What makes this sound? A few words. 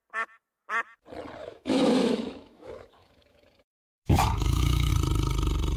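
duck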